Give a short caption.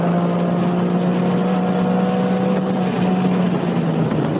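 A 2005 Porsche 911 GT3's flat-six engine, heard from inside the car at track speed. Its pitch climbs again and again under acceleration and falls back each time, over road and wind noise.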